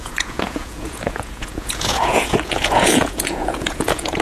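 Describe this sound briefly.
Close-up eating sounds: biting into and chewing soft filled dumplings, with small sharp clicks throughout.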